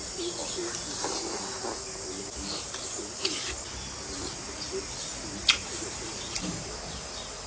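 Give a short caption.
Eating sounds of a man slurping and chewing instant noodles, with scattered sharp clicks of utensils against the bowl. Birds and insects chirp faintly in the background.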